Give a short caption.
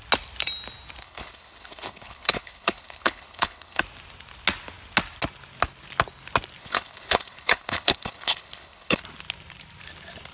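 Carving axe chopping into a green sugar maple branch on a chopping stump, hewing out a spoon blank.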